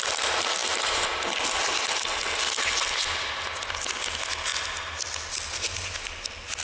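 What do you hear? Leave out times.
Plastic chocolate-bar wrapper crinkling and crackling as hands fold and handle it around the bar.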